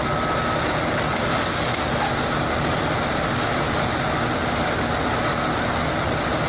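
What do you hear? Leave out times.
Large tracked mining drill rig crawling along.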